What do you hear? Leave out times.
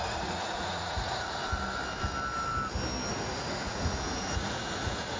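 Power miter saw spinning up and cutting through a white vinyl (PVC) stair rail.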